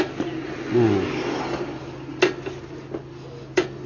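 Motorcycle rear wheel with its drum brake hub spinning on the stand, a whirring rush as it is set turning, with a brief falling squeak about a second in. Sharp metallic ticks come every one to two seconds, three times in all.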